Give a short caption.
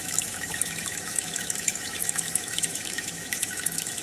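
Aquarium water bubbling steadily: air from an air stone rising and breaking at the surface with many small pops, over a faint low hum.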